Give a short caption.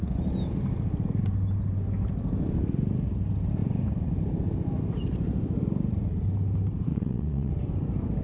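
Motorcycle engine running steadily at low speed close by, a continuous fast low putter with no revving.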